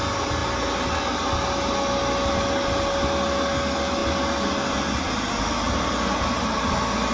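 Shop vacuum running steadily with a random orbital sander working over the fiberglass keel surface, the vac drawing the sanding dust through a cyclone separator.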